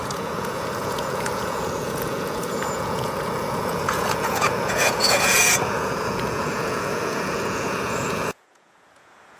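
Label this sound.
camp stove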